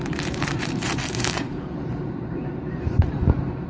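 Crinkly fabric baby toy rustling and crackling as it is handled for about a second and a half, then a single thump and a lighter knock about three seconds in.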